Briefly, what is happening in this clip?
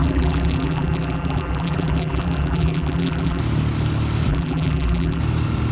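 Four-wheeler ATV engine running steadily at low speed while being ridden, a constant low hum.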